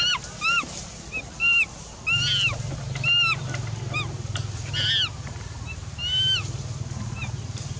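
An animal giving short, high-pitched calls that rise and fall in pitch, about a dozen in quick succession, over a steady low hum that grows louder about two seconds in.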